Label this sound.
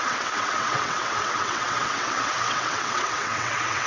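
rain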